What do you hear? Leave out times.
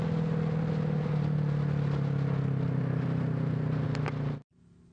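Bored-up 147cc Honda XRM underbone motorcycle's single-cylinder four-stroke engine, geared with a 14/34 high-speed sprocket, running hard at high road speed with a nearly constant engine note.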